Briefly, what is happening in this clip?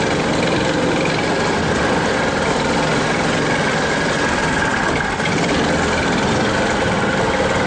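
Engine of a homemade articulated low-pressure-tyre all-terrain vehicle (karakat) running steadily under way, with a steady high whine above the engine note.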